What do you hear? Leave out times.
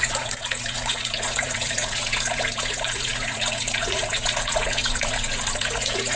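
Water running into an American Home top-load washer through its repaired inlet valve, a steady hiss with a low hum underneath.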